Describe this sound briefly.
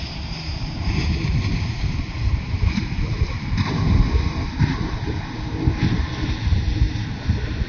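Wind buffeting the microphone in irregular gusts, with a boat's engine running faintly underneath.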